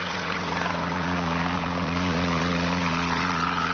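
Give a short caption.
Hughes 269A piston helicopter's engine and rotor running steadily.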